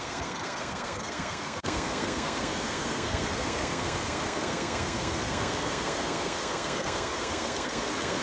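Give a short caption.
Mountain river rushing over rocks and small waterfalls.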